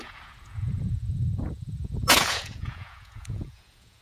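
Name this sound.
pistol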